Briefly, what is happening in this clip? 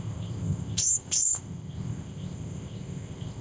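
Cinereous tit (gelatik batu) singing.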